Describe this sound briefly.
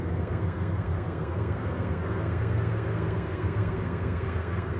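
Steady low hum with a fainter hiss above it, a constant background noise with no distinct events.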